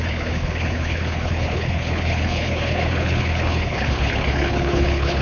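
Highway pile driver's engine idling steadily, its note changing about three and a half seconds in.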